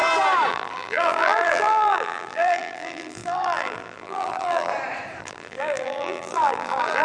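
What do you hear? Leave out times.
Several people shouting, their raised voices overlapping and echoing in a gymnasium, with words not made out.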